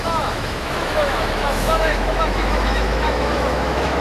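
An excavator's diesel engine running steadily with a low rumble that grows a little stronger in the second half.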